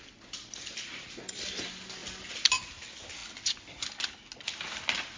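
Eating utensils clinking and tapping against dishes at a meal: a string of irregular sharp clicks, the loudest a little under three seconds in.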